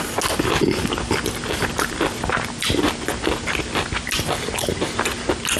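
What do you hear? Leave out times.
Chewing and crunching a crispy breaded KFC hot wing, a run of sharp crunches of the fried breading.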